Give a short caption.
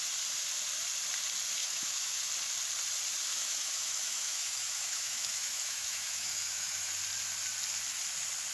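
Pond fountain spray falling back onto the water: a steady rushing splash, with a faint low hum underneath.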